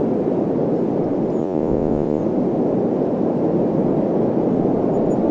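Steady wind ambience: a low, even rushing noise with a deeper rumble underneath, swelling slightly about one and a half seconds in.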